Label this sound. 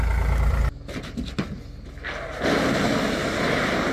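pouring chickpeas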